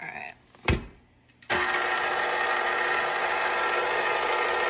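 A single knock just under a second in, then a KitchenAid electric mixer switches on at about a second and a half and runs steadily, beating a pound cake batter.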